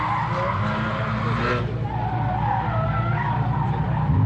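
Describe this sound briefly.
BMW drift car sliding through a drift, its tyres squealing continuously with a wavering pitch. Under the squeal the engine revs rise and fall repeatedly.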